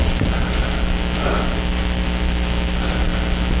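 Steady electrical mains hum, with a few faint ticks scattered through it.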